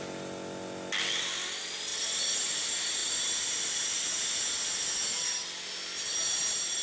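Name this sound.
power tool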